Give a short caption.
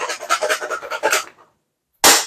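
Garlic cloves rattling rapidly inside two stainless-steel bowls shaken hard together, the skins being knocked loose to peel them.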